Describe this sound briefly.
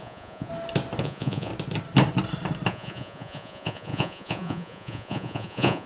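Small screwdriver and fingers working on a JVC camcorder's metal-and-plastic tape mechanism: scattered light clicks, taps and scrapes of tiny parts, irregular and close.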